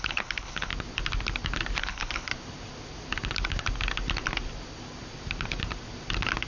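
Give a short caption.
Typing on a Keychron Q9 Plus 40% mechanical keyboard with Keychron K Pro Red linear switches and Keychron keycaps. Keystrokes come in quick runs of clicks.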